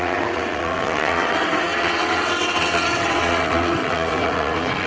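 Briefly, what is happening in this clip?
A field of Lightning Sprint cars, each powered by a 1,000cc motorcycle engine, running flat out around a dirt oval. Several engine notes overlap and drift in pitch as the cars circle the track.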